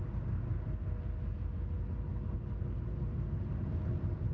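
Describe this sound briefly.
Ship's engines droning steadily, with wind rumbling on the microphone.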